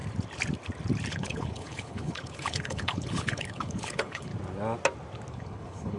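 Water splashed by hand over a metal sluice box into a plastic gold pan, in irregular splashes, drips and trickles, as the sluice's gold-bearing concentrate is rinsed into the pan. A short voice sound comes near the end.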